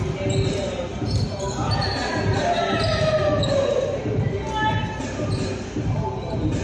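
Volleyball being played indoors: a served ball struck by hand and a few sharp ball hits, with players' voices calling out, all echoing in a large gymnasium.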